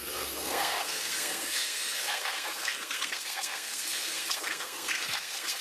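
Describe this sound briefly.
Compressed-air blow gun hissing as it blows dust out of the air filter housing.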